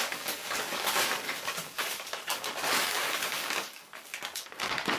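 Plastic packaging and bubble wrap crinkling and rustling as a wrapped skateboard deck is pulled out of its parcel, with a few sharp crackles near the end.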